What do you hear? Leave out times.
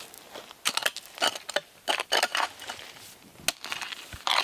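A metal hoe chopping repeatedly into dry, stony red clay soil, each stroke a sharp crunch with loose earth and clods scattering. The strokes come in quick groups of two or three with short pauses between them.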